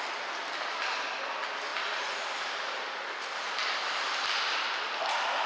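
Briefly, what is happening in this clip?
Ice hockey game on a rink: a steady scraping hiss of play on the ice.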